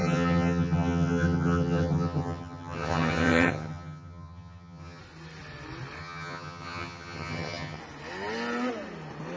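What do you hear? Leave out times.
Two-stroke snowmobile engine breathing through a Jaws aftermarket race can exhaust, revving up and down again and again.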